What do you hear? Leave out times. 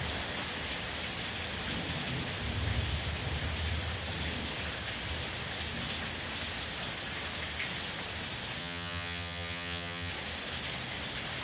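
Steady rain falling, a constant hiss, with a few low rumbles now and then.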